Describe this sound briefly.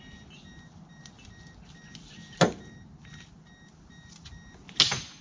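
Tie-down strap and its buckle being worked to secure a kayak on a car roof: a run of sharp clicks and knocks.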